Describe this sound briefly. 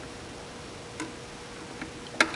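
Irregular clicks and metallic taps of a screwdriver and fingers working on the terminal screws and contacts of a Wood-Mizer sawmill's up-down drum switch in its steel box.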